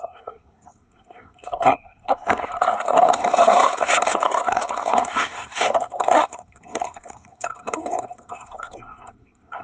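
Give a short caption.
A hollow clay brick scraping and grating against the plastic bed of a toy dump truck. A few light knocks come first.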